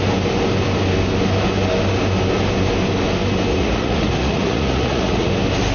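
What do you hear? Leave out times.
Steady low machine hum.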